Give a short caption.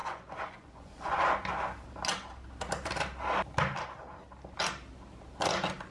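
Small magnetic balls clicking and clacking together as strands are snapped side by side into a flat sheet, with short rubs as the beads slide over the tabletop.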